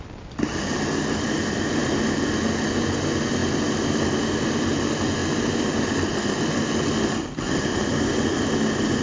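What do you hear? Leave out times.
Electric mini food chopper's motor running steadily, with a whining hum, as its blades chop red chillies in a glass bowl.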